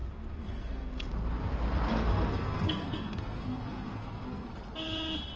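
A car passing on a road, its noise swelling and fading about two seconds in, then a car horn sounding in short toots for about a second near the end.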